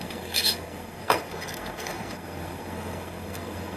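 Metal spatula handling grilled salmon fillets between a stainless-steel tray and a ceramic plate: a short scrape about half a second in, then a light clink, over a low steady hum.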